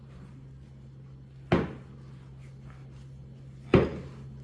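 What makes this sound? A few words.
glass bowl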